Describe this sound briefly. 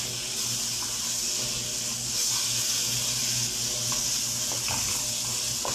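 Onion, spice and ground-tomato masala sizzling in a non-stick kadai while a wooden spatula stirs and scrapes it.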